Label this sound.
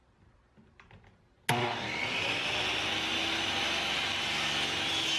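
miter saw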